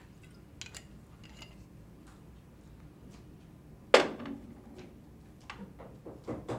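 Knocks and clicks of things being handled in a small room: faint clicks early, one sharp knock about halfway through, then a quick run of smaller knocks near the end.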